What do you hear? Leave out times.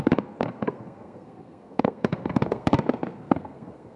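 Aerial fireworks display.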